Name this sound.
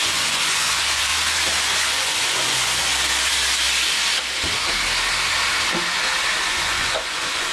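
frying chicken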